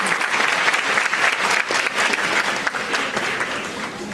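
Audience applauding, the clapping thinning and fading over the last second or so.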